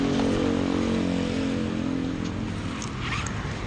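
A motor-vehicle engine running nearby in traffic, a steady hum that fades out a little over two seconds in. Near the end comes a brief scratchy zip.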